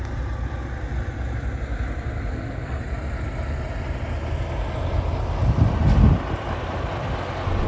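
Truck running down the road: a steady low rumble of engine and road noise, swelling briefly about five and a half seconds in.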